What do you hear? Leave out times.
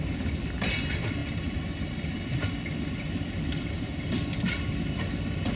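A Romanian 060-DA (LDE2100) Sulzer diesel-electric locomotive running during shunting, its engine rumble growing steadily louder as it comes closer. Sharp clicks and knocks sound now and then.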